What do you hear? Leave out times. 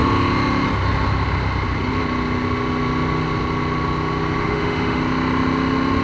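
Ducati 748's 90-degree L-twin engine running under way, its pitch climbing and dropping several times as the rider accelerates, shifts gear and eases off.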